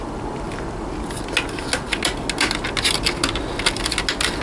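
Clear plastic packaging tray crackling and clicking as it is handled and flexed in the hands. An irregular run of sharp clicks starts about one and a half seconds in.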